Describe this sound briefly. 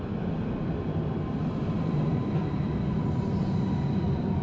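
Berlin S-Bahn Class 481 electric multiple unit pulling into an underground station, its rumble growing steadily louder.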